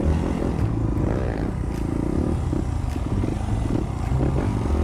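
Dirt bike engine running while being ridden along a street.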